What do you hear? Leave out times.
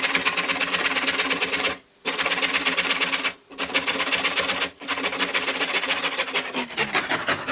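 A large carrot being grated on a metal box grater.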